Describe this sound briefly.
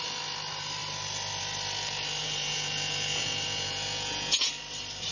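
CNC Low-E coating deleting machine running, its motor-driven wheel head rubbing the coating off the glass edge with a steady whirring grind and a steady whine.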